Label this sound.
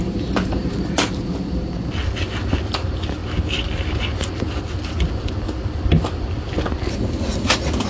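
food preparation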